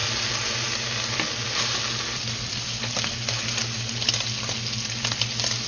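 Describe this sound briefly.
Chunks of adobo meat sizzling in oil in a nonstick frying pan: a steady even hiss with scattered small crackles and pops.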